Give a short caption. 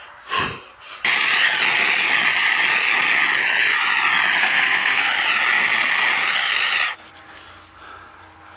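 Portable fire extinguisher discharging onto burning grass.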